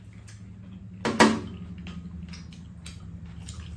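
Meal-table sounds of spoons and chopsticks clinking against ceramic bowls: one louder clatter about one and a half seconds in, then a few faint taps, over a steady low hum.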